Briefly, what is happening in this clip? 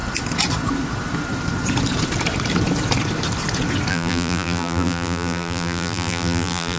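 Duck and yam pieces cooking in a stainless steel wok, a steady sizzling and bubbling as liquid is added, with a few sharp clicks of a utensil against the pan.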